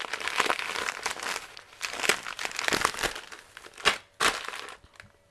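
A thin plastic shopping bag crinkling and rustling as a hand rummages in it and pulls out a plastic-packaged bag of hard candy, with a couple of sharper crackles about three and a half seconds in. The rustling stops about four and a half seconds in.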